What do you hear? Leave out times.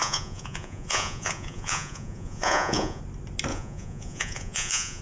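Die-cast metal and plastic toy parts of a Legacy Megazord's Mastodon zord clicking and knocking as they are pulled apart and set down on a wooden table: a scatter of sharp clicks.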